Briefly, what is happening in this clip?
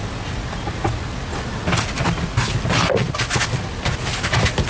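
Scattered clicks and knocks from an electric dip-style crepe pan and plastic bowls and trays being handled, as the pan is dipped in batter and the thin crepe wrappers are peeled off and stacked.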